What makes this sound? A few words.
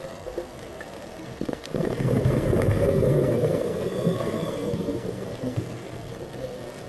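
water bubbles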